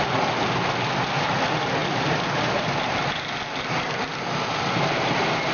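Electric model trains running steadily around the layout, a continuous whir of toy train motors and wheels on three-rail track.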